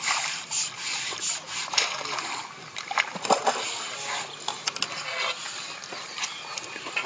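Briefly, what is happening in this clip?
Water splashing and sloshing as a fish is netted in a landing net and lifted out of the water, with scattered sharp splashes and clicks. Faint voices are heard in the background.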